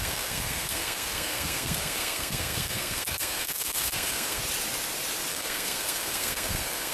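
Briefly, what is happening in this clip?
Leaves and branches rustling as a person climbs and shifts about in a tree.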